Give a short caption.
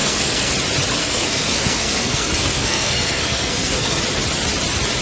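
Steady rain falling on a wet wooden deck and its puddles, an even hiss that holds at one level.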